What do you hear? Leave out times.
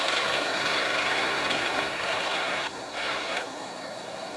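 Coarse ceramic Shapton sharpening stone held by hand against the spinning steel disc of a Record Power DS300 disc sander, grinding with a steady hiss over the running motor, to true a disc that is dished inward and has side runout.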